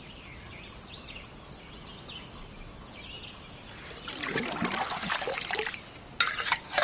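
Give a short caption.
Small songbirds singing faintly in short, repeated high phrases, one of them a trill, over a quiet outdoor background.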